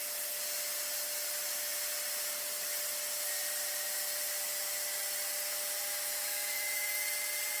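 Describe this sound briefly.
Pressure washer jet spraying a spinning push-bike wheel.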